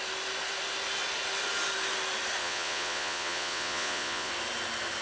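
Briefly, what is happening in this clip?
Electric circular saw cutting an angled end through a 2x4 pine board.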